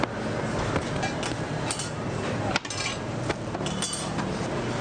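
Rolling pin and hands working pizza dough on a metal counter: scattered knocks and clinks, the sharpest a little past two and a half seconds in, over a steady background din.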